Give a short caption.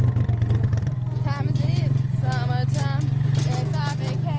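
ATV engine running steadily as it tows a small trailer of passengers, a constant low drone.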